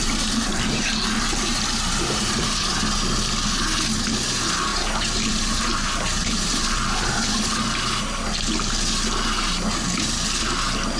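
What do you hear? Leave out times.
Kitchen faucet running into a stainless steel sink while a coiled drain-cleaning cable is rinsed under it. A steady water hiss.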